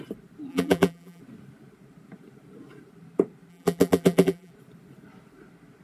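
Spatula knocking against a stainless steel mixing bowl while whipped egg whites are stirred: short runs of quick taps, a few about half a second in and a faster run of about seven just past the middle.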